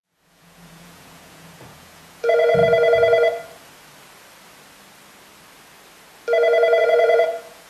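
Mitel MiVoice IP desk phone ringing with a fast warbling trill, two rings of about a second each, some four seconds apart. It is the hold-recall ring, the reminder that a call left on hold is still waiting. A low thump comes during the first ring.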